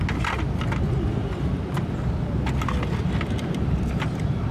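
Short dry wooden sticks clattering and knocking against each other as they are set by hand into a small toy trailer bed, a few sharp knocks at a time, over a steady low background rumble.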